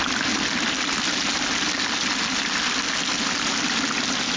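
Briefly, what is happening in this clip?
Batter-coated vegetables deep-frying in a wide pan of oil: a steady, loud sizzle with scattered small crackles.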